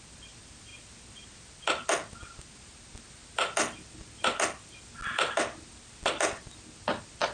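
A series of light clicks over quiet room tone, mostly in quick pairs a fifth of a second apart, five pairs and then two single clicks near the end, from someone working a device by hand.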